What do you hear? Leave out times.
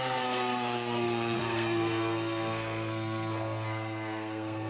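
Engine and propeller of a large-scale radio-controlled P-39 Airacobra model, over 100 inches in wingspan, flying past.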